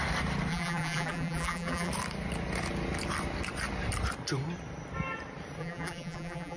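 Crunchy biting and chewing of snack food, heard as many small crisp clicks, over a steady low engine rumble from a vehicle that stops abruptly about three and a half seconds in.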